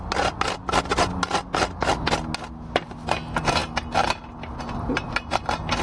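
Whole nutmeg being grated on a fine metal grater over a cooking pot: a quick run of short rasping strokes, several a second, with a brief pause a little past the middle.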